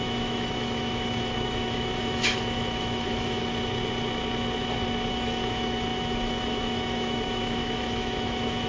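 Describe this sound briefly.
Steady electrical hum made of several fixed tones over a faint hiss.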